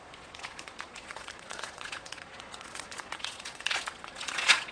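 Foil trading-card pack wrapper being crinkled and torn open by gloved hands: a run of small crackles that grows louder about three and a half seconds in.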